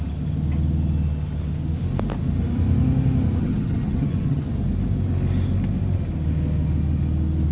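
Alexander Dennis Enviro400 double-decker bus heard from inside the passenger saloon: a steady low engine drone that grows louder about half a second in as the bus pulls away and gathers speed along the street. A single brief click comes a little under two and a half seconds in.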